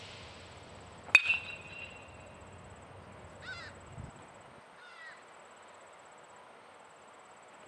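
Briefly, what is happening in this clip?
Baseball bat hitting pitched baseballs.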